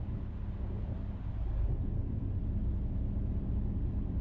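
A tugboat's Caterpillar marine diesel running steadily at low power, a deep rumble with a constant hum above it.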